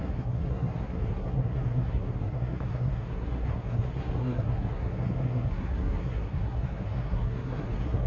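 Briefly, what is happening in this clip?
Steady wind rushing and buffeting over the microphone of a camera on a bicycle coasting fast downhill, a continuous low rumble with no break.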